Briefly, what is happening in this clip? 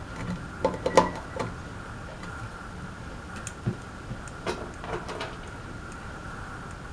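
Irregular clicks and small metal taps of a screwdriver driving screws to fasten a ceiling fan blade to its blade arm.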